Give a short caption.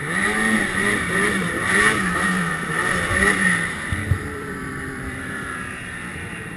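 Two-stroke snowmobile engine running under load.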